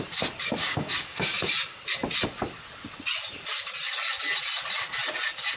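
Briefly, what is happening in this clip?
Straightedge and trowel scraping across wet cement mortar, levelling the bed on a step. It starts as a steady scrape.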